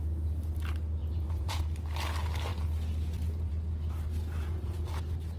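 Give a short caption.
Soil being scooped by gloved hands from a metal basin and packed into a banana-leaf pot: scattered crunches and scrapes with a few sharp clicks, over a steady low hum.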